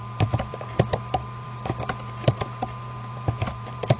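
Computer keyboard keys clicking irregularly, a dozen or so sharp taps as the Ctrl+V paste shortcut is pressed again and again, over a steady low hum.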